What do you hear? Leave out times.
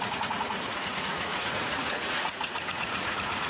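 Automatic concrete block making machine running.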